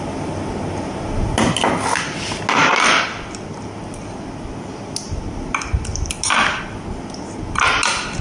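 Clinks and short scrapes of a utensil against a small bowl as spice-paste marinade is scraped out onto raw chicken pieces, in two clusters: one about one and a half seconds in, the loudest, and another from about six seconds in.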